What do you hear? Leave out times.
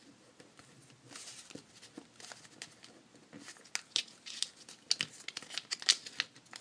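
Origami paper crinkling and crackling in quiet, irregular rustles and small crisp clicks as its flaps are opened, squashed flat and creased down by fingers.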